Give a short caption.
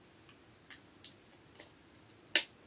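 LEGO plastic bricks and plates clicking as they are pressed together by hand: four sharp clicks.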